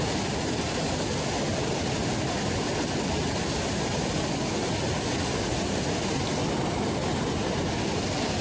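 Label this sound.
rapids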